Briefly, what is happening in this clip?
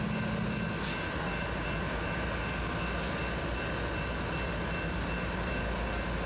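Union Pacific diesel-electric locomotive running close by.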